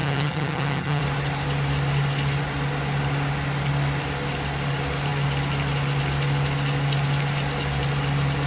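A steady low hum throughout, with faint scraping and swishing from a wooden stick stirring thick nail polish in a small plastic cup.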